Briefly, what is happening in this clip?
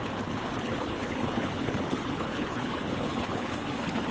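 Water flowing steadily through a narrow irrigation channel, a constant rushing hiss.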